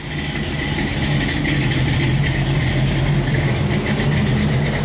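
Engine running steadily at idle, fading in at the start and then holding a level, even note.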